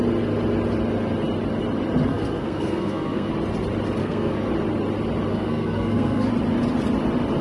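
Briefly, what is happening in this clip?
Steady engine and tyre noise heard inside a moving car's cabin, a low drone that swells slightly now and then.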